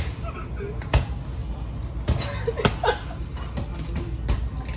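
A basketball being dribbled on a hard floor: sharp bounces about once a second at first, then lighter and quicker bounces in the second half.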